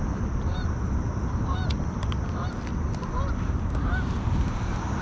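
Geese honking faintly, short scattered calls over a steady low rumble.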